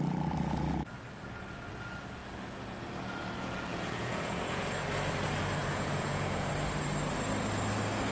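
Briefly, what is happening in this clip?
Diesel engines of large buses running as they drive past close by, one after another, with road noise.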